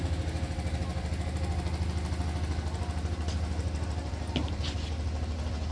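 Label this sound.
engine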